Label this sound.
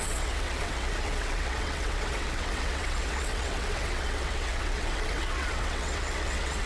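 bird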